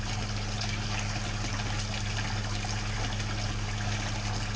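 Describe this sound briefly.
Steady splashing of water pouring from pipe outlets into a pool pond, over a constant low hum.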